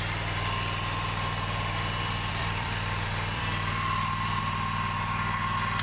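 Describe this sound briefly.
Scag zero-turn mower engine running steadily.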